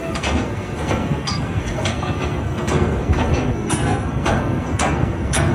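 Steel lashing rod clanking as it is handled and fitted to a container, with irregular metallic clanks about two a second over a steady low rumble.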